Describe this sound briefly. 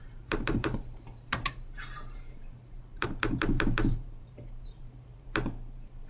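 Computer mouse clicks, singly and in quick runs of several, over a steady low electrical hum.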